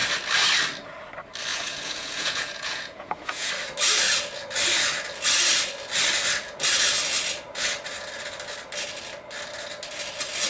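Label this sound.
servo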